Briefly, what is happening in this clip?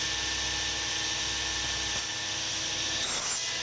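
Electric power tool running steadily, a hum of several steady tones over a hiss.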